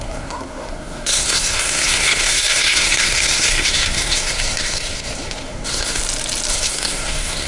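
Baking soda and vinegar fizzing over ice. A fine, crackling hiss like sizzling starts abruptly about a second in and eases slightly near the end. Before that there are a few faint ticks.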